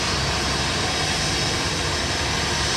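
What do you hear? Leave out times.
Turbofan engines of a Citilink Airbus A330neo running at low taxi power: a steady jet rush with a faint whine that neither rises nor falls.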